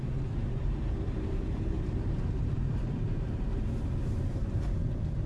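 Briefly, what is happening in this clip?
Car driving along an asphalt road, heard from inside the cabin: a steady low rumble of engine and tyre noise.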